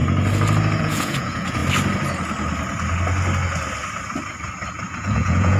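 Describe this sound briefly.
Mitsubishi L200 pickup's engine revving in repeated surges as it pushes through scrub.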